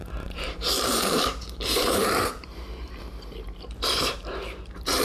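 A person slurping noodles from a bowl, four loud, noisy slurps with short pauses between them.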